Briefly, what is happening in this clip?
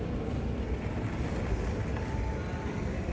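Steady background noise of a busy shopping-centre hall: a low, even hum with faint, indistinct voices.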